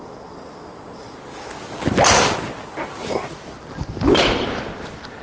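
A golf hybrid club swung at a ball: a swish that ends in a sharp strike about two seconds in, then a second, quieter swish about two seconds later.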